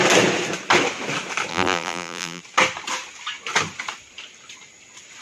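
A machete chopping through thick green plant stalks in sharp strikes about once a second, the loudest near three seconds in, with rustling of leaves and stalks between the strikes.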